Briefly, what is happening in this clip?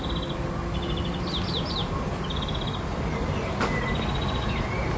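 Small birds calling.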